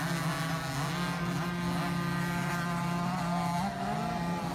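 Small 50cc two-stroke motocross bike engines revving on the track. Several engines overlap, their pitch rising and falling with the throttle.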